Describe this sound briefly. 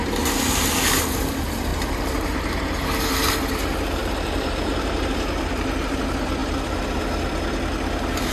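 Heavy diesel truck engines running steadily: the truck-mounted crane and the concrete mixer truck at work. A few short hisses break in over the drone.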